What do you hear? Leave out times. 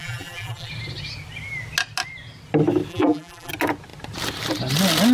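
Kitchen knife chopping a spring onion on a wooden cutting board.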